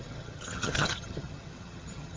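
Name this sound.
gravel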